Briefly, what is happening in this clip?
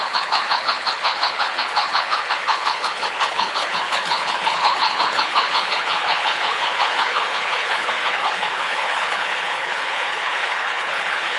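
HO scale model train running along the track.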